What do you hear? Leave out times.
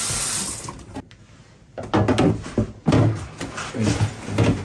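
Kitchen tap running into a plastic fridge drawer being washed by hand in a steel sink.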